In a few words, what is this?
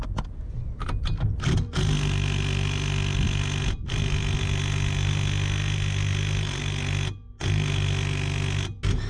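impact wrench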